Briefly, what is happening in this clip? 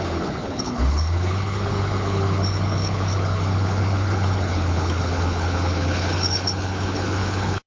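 Komatsu D53A crawler bulldozer's diesel engine running steadily while the dozer pushes soil.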